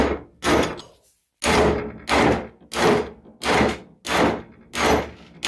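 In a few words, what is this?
hammer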